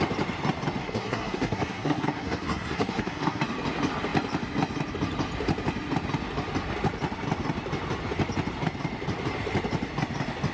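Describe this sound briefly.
Express train passing at speed behind a WAP-4 electric locomotive.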